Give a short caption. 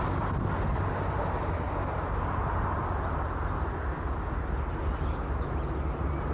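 Steady low outdoor rumble, with a few faint high chirps now and then and no clear pigeon cooing.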